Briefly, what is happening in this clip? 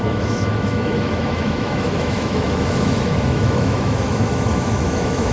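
Rhaetian Railway train running steadily along the track: a constant rolling rumble with a faint steady high whine running through it.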